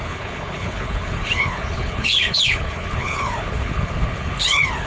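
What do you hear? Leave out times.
Newborn kittens mewing.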